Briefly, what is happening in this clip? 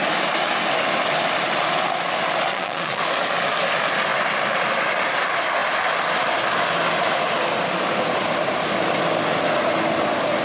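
Freightliner M2 water truck's diesel engine running while its spray heads pump water out onto gravel, a steady heavy hiss of spray over the engine.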